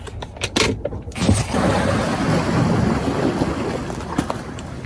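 A few sharp clicks and knocks in the first second and a half. Then a steady outdoor wash of light wind and water moving against rocks.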